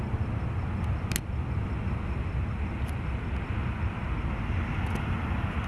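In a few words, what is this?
jet airliner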